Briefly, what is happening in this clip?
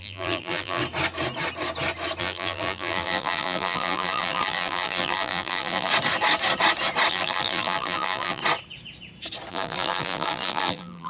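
Birds chirping.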